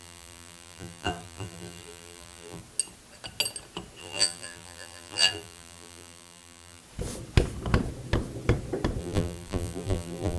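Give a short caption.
Steel lathe headstock parts clinking and ringing briefly as they are handled and set against each other.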